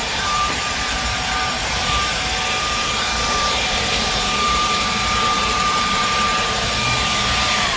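SnapFresh 20V cordless electric leaf blower running on its lowest (number one) setting: a steady motor whine over a rush of air. About seven and a half seconds in it is switched off and the whine falls in pitch as the motor spins down.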